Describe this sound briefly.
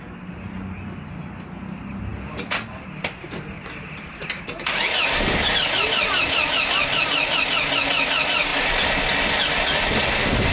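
A few sharp clicks and knocks.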